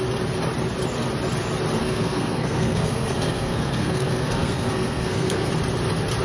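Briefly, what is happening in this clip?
Black pepper threshing machine running steadily under load, its motor and threshing drum making a continuous hum with a steady mid-pitched tone.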